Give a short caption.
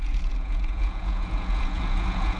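Beechcraft Bonanza G36's six-cylinder Continental IO-550 piston engine just started and turning the propeller.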